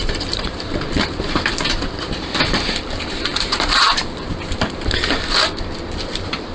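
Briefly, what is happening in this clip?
A cardboard trading-card box being opened by hand and its foil-wrapped card packs pulled out and set down: irregular crinkling and rustling of foil wrappers and cardboard, with scattered light taps and scrapes.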